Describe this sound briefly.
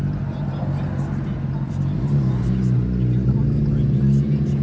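Car running in traffic, heard from inside the cabin.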